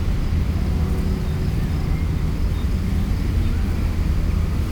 path of seasons, vineyard, piramida - lying in the grass
flowing grass, city traffic from distance
Maribor, Slovenia, 22 May 2014, 16:33